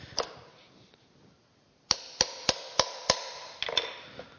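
A run of five sharp metal taps about a third of a second apart, each with a brief ring, then a few lighter clicks: the iron and brass parts of an antique metal planer's feed linkage being tapped and knocked into line.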